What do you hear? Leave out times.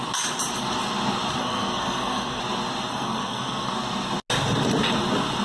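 Hands handling 3D-printed plastic parts with a screwdriver and hex key.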